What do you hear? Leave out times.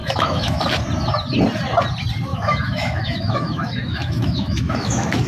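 Chickens clucking: a busy, continuous run of many short calls.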